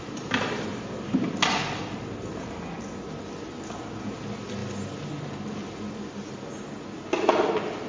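A few short knocks and clatters from a man sitting down at a desk and handling things on it: one about half a second in, two close together around one and a half seconds in, and a louder one near the end, over a steady low room hum.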